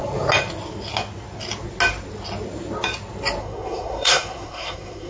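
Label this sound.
spoon and bowl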